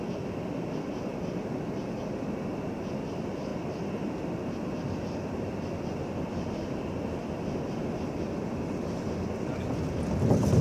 Ames, IA, USA - Sunday Evening on the Bridge
Sunday evening on the bridge by Brookside Park
28 September 2015